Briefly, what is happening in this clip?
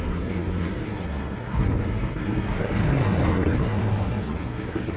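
Tractor engine running steadily, heard from inside the cab while the front loader's grain bucket pushes into a pile of grain.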